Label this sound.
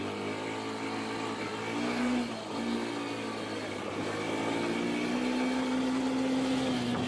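motorcycle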